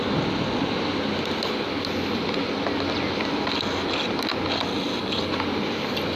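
Steady low rumble and wash of a large container ship passing close by, with a few short sharp clicks over it, the loudest a little past halfway.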